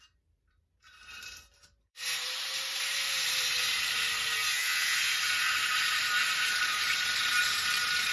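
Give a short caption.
Corded angle grinder cutting through the steel shell of an emptied propane tank with its cutoff wheel. After two brief bursts.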